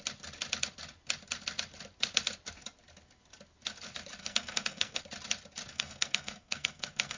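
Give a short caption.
Typewriter keys clacking in fast runs of strokes.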